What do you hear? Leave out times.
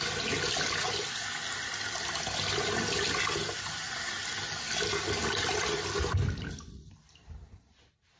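Water running from a bathroom tap into a sink while hands splash it onto a face, with repeated louder splashes.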